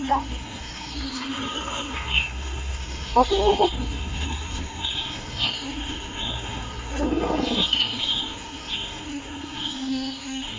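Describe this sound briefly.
Hens in a nesting crate clucking softly over a steady low hum.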